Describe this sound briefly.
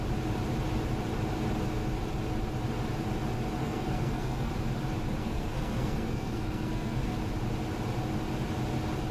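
Steady road and engine noise of a moving car heard from inside its cabin.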